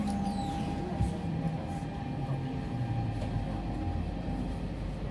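SMRT C651 train's Siemens GTO-VVVF traction equipment whining down in pitch as the train brakes into a station, over the steady rumble of the car on the rails. A single short knock comes about a second in.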